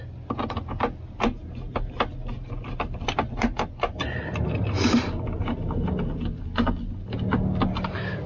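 Irregular light clicks and rattles of hands handling small plastic fittings and cable at an inline extractor fan, with a short rustle about halfway through, over a steady low hum.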